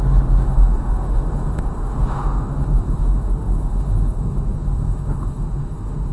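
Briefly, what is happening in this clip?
Ford Mustang driving.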